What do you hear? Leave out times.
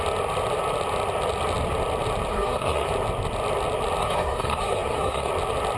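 Steady, loud wind and road noise picked up by a handlebar-mounted GoPro inside its housing, on a road bike riding at speed.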